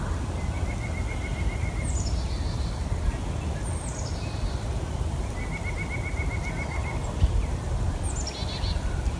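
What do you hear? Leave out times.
Wild birds calling.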